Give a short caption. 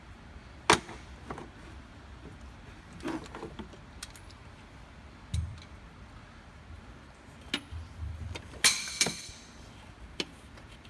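Scattered metallic clinks and knocks of hand tools being handled: a socket on an extension and universal joint being worked onto a screwed-in oil pressure sensor.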